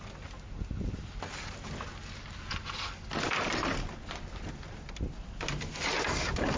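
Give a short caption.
Old wooden boards pulled from a truck bed and thrown one after another onto a pile of lumber, each landing with a sharp wooden clatter, about a dozen times at uneven intervals.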